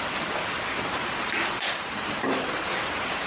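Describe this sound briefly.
Metal ladle clinking and scraping against an aluminium cooking pot while stirring a pork stew, in irregular clusters of clatters, over a steady background hiss.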